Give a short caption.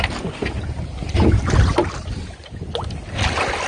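Wind buffeting the microphone on a fishing boat at sea, over a noisy wash of water, with irregular low bumps and a few sharp knocks.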